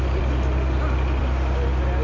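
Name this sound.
hum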